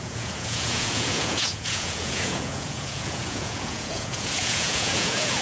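Small surf washing onto a sandy shore, the wash swelling twice and strongest near the end, with wind rumbling on the microphone.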